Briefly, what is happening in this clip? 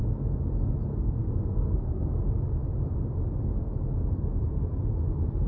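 Steady low road rumble of tyres and wind heard from inside an electric car's cabin cruising on a highway, with no engine note.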